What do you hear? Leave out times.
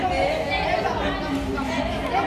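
Several people talking over one another: the chatter of onlookers at a sparring bout.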